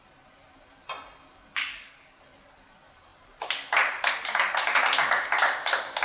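Snooker balls: the cue tip strikes the cue ball, and about a second later a louder ball-on-ball click rings out. About three and a half seconds in, a small audience bursts into clapping that carries on to the end.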